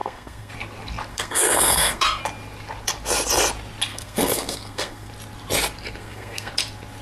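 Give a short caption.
Instant ramyeon noodles slurped up loudly in four long pulls, with wet chewing and small mouth clicks in between.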